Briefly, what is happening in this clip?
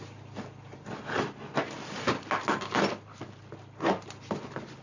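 Packing tape on a cardboard shipping box being slit with a small knife and the box handled.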